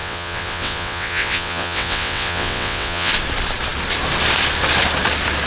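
Nylon webbing strap and tent fabric rustling and scraping as a corner strap of a mesh inner tent is threaded through its buckle and pulled tight, with a few sharper zips of the strap. A steady low rumble runs underneath.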